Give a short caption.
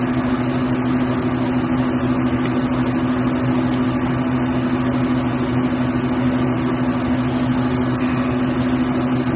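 Steady low machine hum with a constant pitched drone, unchanging throughout.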